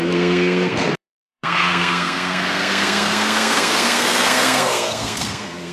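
Mitsubishi Lancer Evolution X's turbocharged four-cylinder engine pulling hard at full throttle, its note rising through the revs with a short dip at a gear change just after the start. After a brief cut, the car runs hard again, and its pitch falls near the end as it goes by.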